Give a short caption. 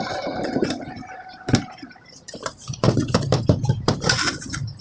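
Irregular clicks, knocks and scraping of an amplifier being taken apart by hand: knobs pulled off, the metal front panel and chassis handled, and the front control circuit board worked loose.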